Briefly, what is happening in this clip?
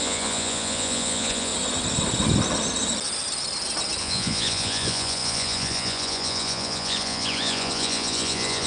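Outdoor ambience: a steady high insect buzz.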